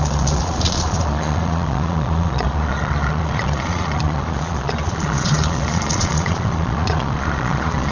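Gasoline spraying out of the open vacuum port of a car's fuel pressure regulator with the key on, splattering as it lands. It is the sign of a ruptured regulator diaphragm, which floods the cylinders so the engine won't start.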